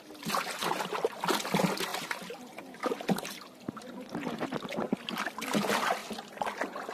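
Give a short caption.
Shallow water splashing and trickling in irregular bursts as hands reach into a drawn-in fishing net to grab the caught fish.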